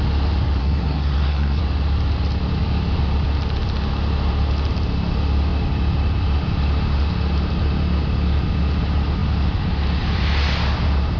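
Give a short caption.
Motorbike engine running steadily while riding, with a low, even hum, plus road and wind noise on the mic.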